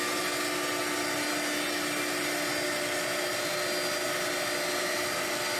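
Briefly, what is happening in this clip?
Three-head CNC nesting router cutting grooves in a wood furniture panel: a steady, loud spindle whine over the rushing air of its dust extraction.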